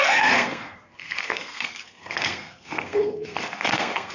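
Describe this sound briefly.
Plastic packaging crinkling and rustling in irregular bursts as badminton racquets are handled and pulled out of a bubble-wrap bag and cover.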